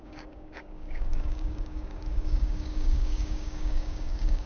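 A hand pepper grinder is turned a few times, clicking about three times a second, and stops after about a second. Then strong wind buffets the microphone with a gusty rumble, the loudest sound, over a hiss of chicken breast beginning to sizzle on a hot ridged grill pan.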